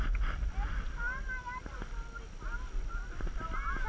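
Climbing a wooden ladder: a few scattered knocks of shoes and hands on the rungs over a low handling rumble on the microphone, with faint voices of people nearby.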